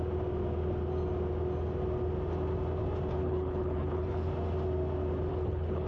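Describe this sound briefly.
John Deere 675B skid steer engine running steadily: a constant low rumble with a steady hum above it.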